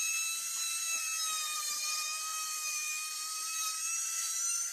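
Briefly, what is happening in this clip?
Electric plunge router running at full speed, a steady high whine, as its bit cuts a groove into a pine panel; the pitch wavers slightly as the bit takes load.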